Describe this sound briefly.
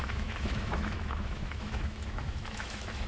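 Heavy wind buffeting on the microphone from fast movement, a steady rumble, with irregular rattles and clicks scattered through it.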